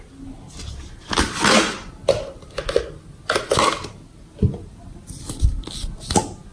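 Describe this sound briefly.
Plastic slime container and its clear cap being handled: a series of sharp plastic clicks and short scrapes.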